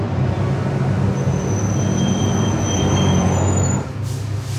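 City street traffic: a heavy road vehicle passes close with a steady engine rumble and a thin, high brake squeal in the middle. The noise cuts off suddenly about three and a half seconds in, leaving a quieter street hum.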